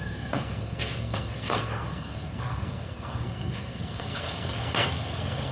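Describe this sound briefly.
Wood and dried fronds being loaded into a furnace as its fire catches: scattered clicks and knocks.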